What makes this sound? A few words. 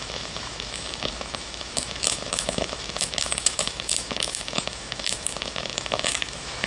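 tinder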